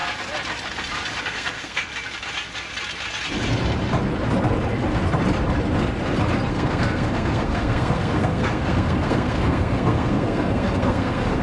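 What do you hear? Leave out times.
John Deere 6170R tractor's six-cylinder diesel and a Grimme GL 410 potato planter working in the field, a steady mechanical clatter and engine noise.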